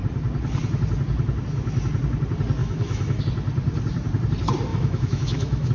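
Tennis ball struck by rackets twice during a rally, two sharp pops about a second and a half apart, over a steady low rumble.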